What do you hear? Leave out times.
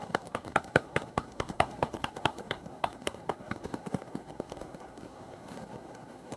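Sliced buffalo meat being stirred in its marinade in a bowl.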